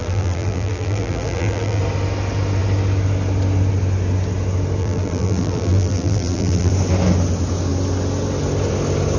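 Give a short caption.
Massey Ferguson 385 tractor's four-cylinder diesel engine running steadily under load, driving a wheat thresher through its PTO shaft. The thresher's drum and fans add a steady whine over the engine's low drone.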